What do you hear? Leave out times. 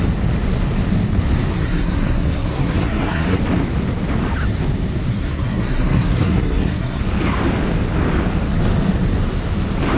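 Wind rushing over the microphone of a camera mounted on a hang glider's wing in flight.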